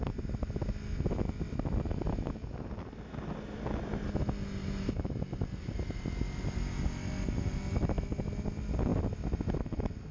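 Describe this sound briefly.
Yamaha MT-03's parallel-twin engine running at road speed.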